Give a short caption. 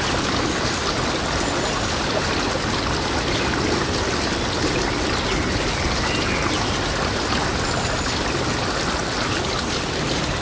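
Steady rushing noise of running water.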